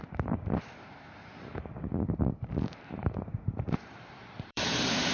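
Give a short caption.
Water pouring over a low river weir.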